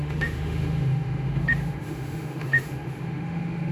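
ATM keypad beeping as a mobile number is keyed in: four short high beeps about a second apart, one per key press, over a steady low machine hum.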